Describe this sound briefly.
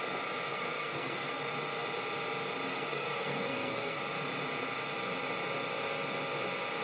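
A drill runs steadily as its bit bores deeper into a factory balance hole in a big-block Chevy crankshaft's counterweight, taking out metal to balance the rotating assembly.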